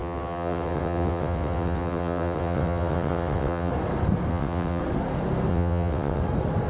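Steady low rumble of the cooking fire under a huge pot of boiling rice porridge (nombu kanji).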